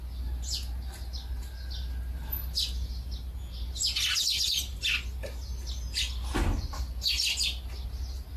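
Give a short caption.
Eurasian tree sparrows chirping: many short, high chirps come irregularly throughout.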